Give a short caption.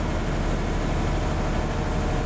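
Scania CN94UB Omnidekka double-decker bus's engine and drivetrain running as the bus travels, heard from the upper deck, a steady drone.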